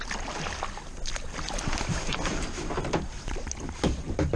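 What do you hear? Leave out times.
Kayak paddle strokes splashing in the water, with irregular knocks against the hard plastic hull of a sit-on-top kayak.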